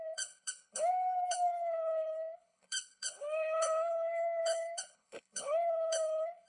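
Small dog howling in a run of long notes, each rising at the start and then held steady, with short breaks between them. A plush squeaky toy is squeezed again and again, its short high squeaks often coming in quick pairs between and over the howls.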